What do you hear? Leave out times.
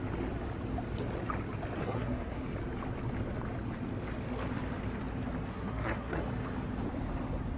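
Harbour ambience: a steady low hum under wind and water noise, with a few scattered knocks and clatters.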